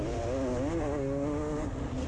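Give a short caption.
Motocross bike engine heard from the rider's helmet, racing at full effort: the revs climb in pitch and drop back over and over as the bike accelerates and slows along the track.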